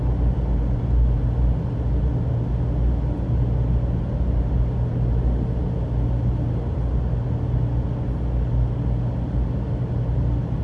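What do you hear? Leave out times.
Shinkansen bullet train running, heard from inside the passenger cabin.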